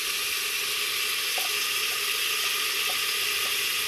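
Rib meat, onion and garlic sizzling in oil in a pressure cooker on the stove: a steady frying hiss as the meat browns. A few faint light ticks come about every half second from one and a half seconds in.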